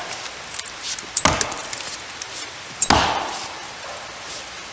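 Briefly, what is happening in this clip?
Axe chopping into a log.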